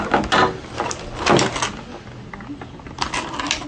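Doll box packaging being handled as the doll is worked free of her retaining straps: a few short, sharp crackles and clicks of plastic and cardboard, the loudest about one and a half seconds in.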